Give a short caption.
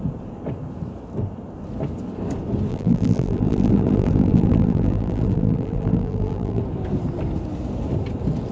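In-cabin rumble of a 2007 Suzuki Escudo driving over a rough gravel 4WD track: a steady low drone of engine and tyres with scattered knocks and rattles from the bumps.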